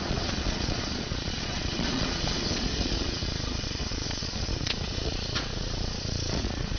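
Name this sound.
steam whistle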